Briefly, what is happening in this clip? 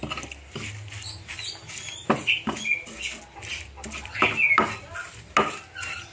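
Stone pestle grinding and knocking in a stone mortar (cobek) as grilled fish and chilli paste are crushed into sambal, with several sharp knocks.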